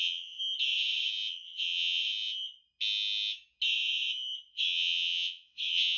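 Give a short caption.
Simplex fire alarm horn strobes sounding in alarm.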